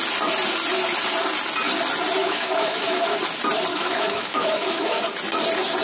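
Garlic-oil sauce thickened with a cornstarch slurry sizzling and bubbling in a pan as it comes to the boil, with a utensil clicking and scraping against the pan a few times.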